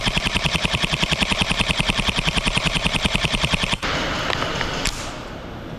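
Scorpion Evo–style airsoft electric submachine gun firing a long full-auto string, about ten shots a second, that stops abruptly about three and a half seconds in. A steady background hiss follows, with a single sharp click about a second later.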